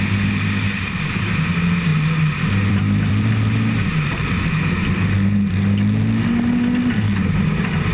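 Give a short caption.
Audi Quattro Group 4 rally car's turbocharged five-cylinder engine, heard from inside the car under hard acceleration: the revs climb and drop back repeatedly through the gears.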